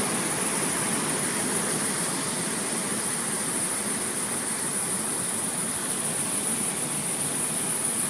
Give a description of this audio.
Recording of crickets and wind from a shelter in Haloze.